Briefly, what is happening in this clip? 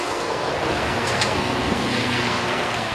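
2014 Jeep Cherokee driving along a gravel forest track, engine and tyre noise growing louder as it approaches.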